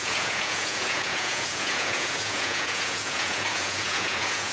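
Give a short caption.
Power loom running at speed: a steady, fast rhythmic mechanical clatter of the weaving mechanism that never pauses.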